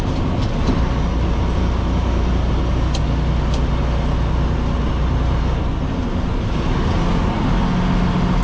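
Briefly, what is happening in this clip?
Semi truck's diesel engine and road noise, heard inside the cab while cruising at highway speed. It is steady.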